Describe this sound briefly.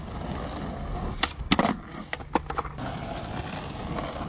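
Skateboard wheels rolling on asphalt with a steady rumble, broken several times by sharp clacks of the board popping and landing.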